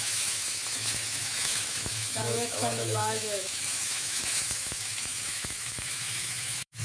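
Tomatoes sizzling as they fry in a little oil on a hot iron pan, with a steady hiss and light taps and scrapes of a metal spoon turning them.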